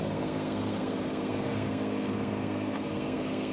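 Engine of a bangka outrigger boat running steadily at an even speed, heard from on board.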